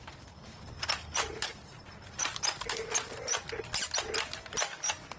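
Toy guns firing: an irregular run of sharp cap-gun pops, sparse at first and coming thick and fast from about a second in.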